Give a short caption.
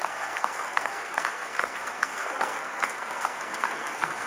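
Large concert audience applauding, with dense, steady clapping throughout.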